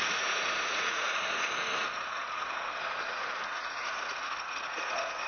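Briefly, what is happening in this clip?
Metal lathe running at slowed speed as a 31/64-inch twist drill in the tailstock bores into the spinning workpiece: a steady, noisy cutting sound with long chips rattling and scraping.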